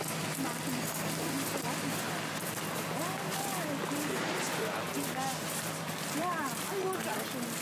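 Background chatter of many voices at once, with frequent footstep clicks and a steady low hum underneath.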